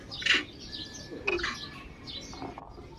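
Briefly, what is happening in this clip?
Small forest birds chirping, many short high notes.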